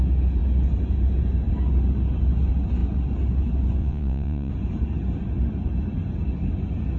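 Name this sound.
freight train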